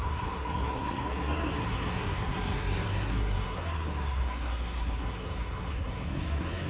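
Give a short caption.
Street traffic of cars, vans and double-decker buses running along a busy city road, with a steady low rumble.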